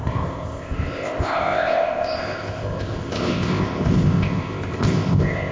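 Gymnasium sound during a youth basketball game: distant voices of players and spectators in an echoing hall, with a basketball bouncing on the hardwood floor, a few sharp knocks in the second half.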